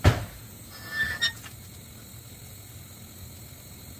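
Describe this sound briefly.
Silicone spatula stirring coconut milk in a stainless steel pot on a gas hob: a few soft scrapes and clatters of the spatula against the pot.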